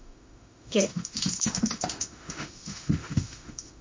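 A dog's metal chain collar jingling with quick clicks as the dog moves off to retrieve, then two soft thumps about three seconds in.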